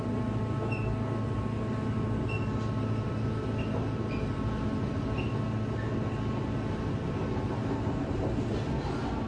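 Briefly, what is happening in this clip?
EMD two-stroke V16 diesel engine of a Korail 7400-class locomotive running steadily under power as the locomotive moves off, a deep hum with a layered steady whine above it. Short faint chirps from the wheels come and go.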